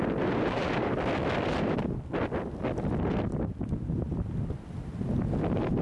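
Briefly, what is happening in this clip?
Gusts of wind buffeting the camera microphone with an uneven low rumble.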